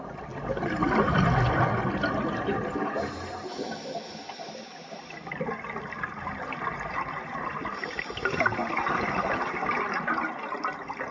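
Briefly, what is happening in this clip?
Scuba diver's regulator breathing heard underwater.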